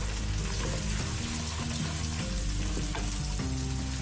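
Sliced onions and ground spices frying in oil in a pot, sizzling steadily while a wooden spatula stirs them round. A single sharp click about three seconds in.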